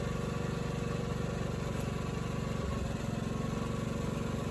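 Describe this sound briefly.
A small engine running steadily.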